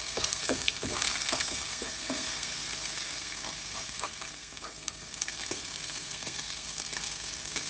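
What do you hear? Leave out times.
Eggs sizzling in a nonstick frying pan as a wooden spatula stirs and scrapes them, with scattered clicks and knocks of the spatula against the pan.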